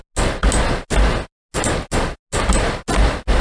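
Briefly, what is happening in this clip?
Computer mouse clicks and key taps while working in 3D modelling software, heard as about a dozen short bursts of faint clicking with gaps of dead silence between them.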